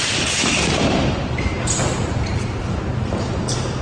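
Steel practice swords clashing and scraping along each other: a loud clash at the start, a second about half a second later, both fading out over about a second, then a couple of light taps.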